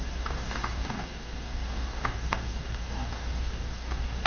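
Computer keyboard keys tapped in an irregular run of about ten keystrokes as a short command is typed, the last one near the end the sharpest. A low steady hum lies beneath.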